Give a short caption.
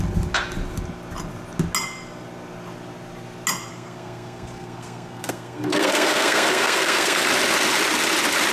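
Vitamix blender running at full tilt, blending ice with strawberry daiquiri mix into a slush.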